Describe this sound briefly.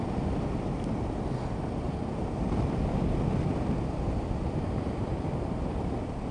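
Steady low wind rush over the microphone of an action camera on a Honda CB500X motorcycle riding along a country road at speed, mixed with the bike's running and road noise, swelling slightly now and then.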